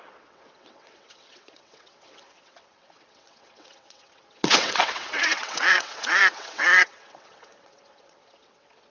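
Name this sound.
duck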